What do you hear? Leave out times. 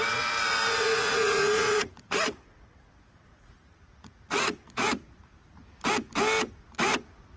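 Cordless drill driving a long screw with a wide washer into foam insulation board.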